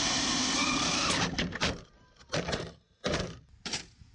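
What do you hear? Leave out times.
Speed-modified Traxxas TRX-4 RC truck with a brushless motor running flat out on pavement, a loud steady rush that starts suddenly.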